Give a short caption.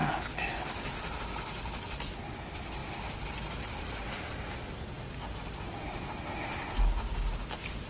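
Derwent Coloursoft coloured pencil shading on smooth, shiny colouring-book paper: a steady run of strokes.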